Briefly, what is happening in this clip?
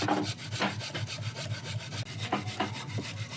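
Hand bow saw cutting across a weathered tree-stump log in rapid back-and-forth strokes.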